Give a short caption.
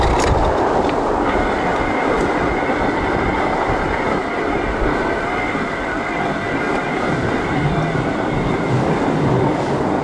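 Fat bike ridden over packed snow: steady rolling and rattling noise from the tyres and bike.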